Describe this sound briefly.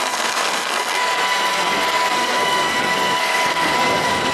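Steady helicopter turbine and rotor noise with a thin high whine.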